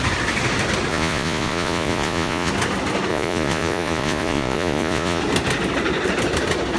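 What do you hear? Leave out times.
A steam locomotive's chime whistle sounds in two long blasts.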